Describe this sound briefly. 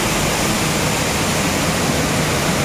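Bara Bakhra waterfall pouring over rock ledges, heard close to the falls: a steady, loud rush of falling water.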